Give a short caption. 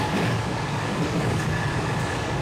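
JR West 207 series electric commuter train running at speed, heard inside the passenger car: a loud, steady rumble of wheels on rail with a steady high whine from the running gear over it.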